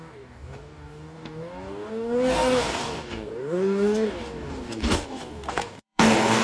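Snowmobile engine revving twice, each rev climbing in pitch then falling back, as the sled is driven up onto a pickup's deck. A few sharp knocks follow near the end as the sled tips off the side.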